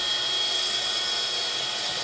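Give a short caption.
AmazonBasics 12-sheet cross-cut paper shredder: a click.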